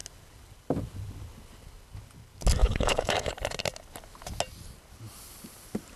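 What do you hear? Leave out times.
Scattered knocks and clicks of handling on a plastic kayak.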